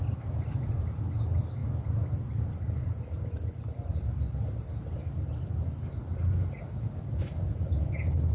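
Insects chirring steadily over an uneven low rumble of wind on the microphone, with a few faint short chirps and a single sharp click about seven seconds in.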